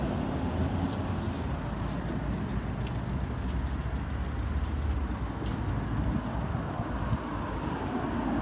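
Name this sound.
vehicle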